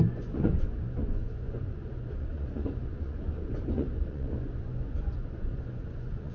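Kintetsu Aoniyoshi limited express running on the rails, heard from inside the passenger car as a steady low rumble of wheels and running gear.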